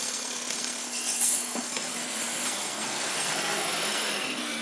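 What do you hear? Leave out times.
Mack garbage truck with a Heil DuraPack Python automated side-loader driving off, its engine rising in pitch as it pulls away.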